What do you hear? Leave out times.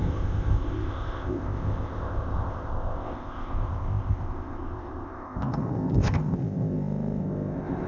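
BMW X1's turbocharged straight-six accelerating hard.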